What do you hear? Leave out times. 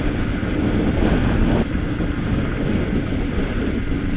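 Kawasaki KLE 500 parallel-twin engine running under way on a rough gravel track, heard from the rider's own bike.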